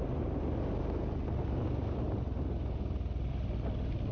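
Royal Enfield Himalayan motorcycle engine running steadily, its low engine note under a dense layer of noise, with no clear revving or change in pitch.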